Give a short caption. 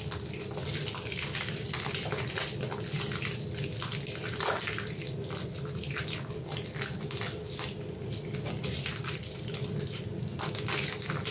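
Wet, soapy hands squeezing and rubbing a bar of Dove soap into thick lather, making faint, irregular squishing and crackling of foam. A steady low hum runs underneath.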